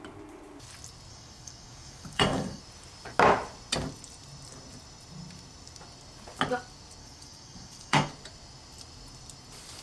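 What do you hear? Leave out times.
Sharp knocks and clicks of utensils against a fish-shaped bungeoppang pan.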